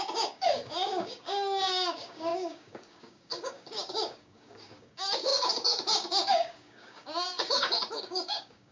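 A baby laughing in several bursts of giggles, with a long high squeal about two seconds in.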